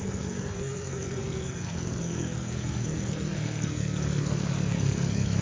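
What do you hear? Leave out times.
Steady low engine-like drone, as of a motor running at idle, under a continuous thin high-pitched whine.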